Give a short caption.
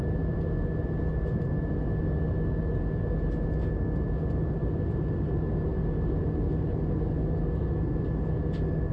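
Cabin noise inside an Airbus A320-200 airliner: the steady rush of air and the running of its CFM56 jet engines.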